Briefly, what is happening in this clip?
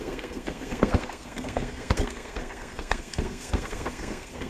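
Mountain bike descending a rocky technical downhill trail: tyres crunching and bumping over rock, with a constant irregular clatter and rattle of the bike over the rough ground.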